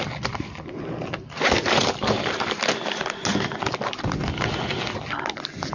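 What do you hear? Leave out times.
Thin plastic bag crinkling and rustling as it is opened and handled.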